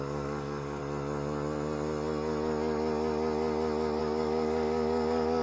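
Yamaha R15 motorcycle engine held at high, steady revs during a burnout, its note wavering only slightly and growing a little louder partway through.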